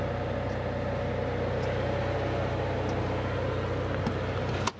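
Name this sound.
motor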